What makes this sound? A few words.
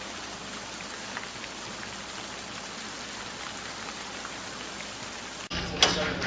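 hiss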